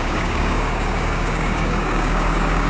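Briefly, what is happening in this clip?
Tata tipper truck's diesel engine running steadily.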